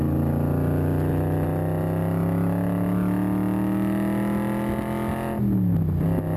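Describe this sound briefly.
Supercharged 427 cubic inch V8 of a Shelby Super Performance Cobra pulling hard under full throttle, heard from the open cockpit. The revs climb in long rises and fall away sharply several times on lifts and shifts.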